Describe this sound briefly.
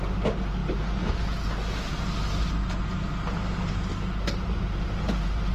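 Fishing boat's diesel machinery running with a steady low drone, with a few faint sharp clicks scattered through it.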